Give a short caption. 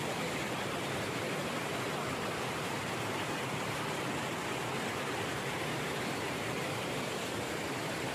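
Steady rush of a shallow rocky stream spilling over small cascades.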